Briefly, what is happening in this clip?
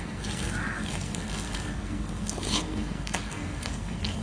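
Eating by hand: wet chewing and mouth smacking on rice and curry, with fingers squishing and mixing the rice on a steel plate. Scattered sharp clicks.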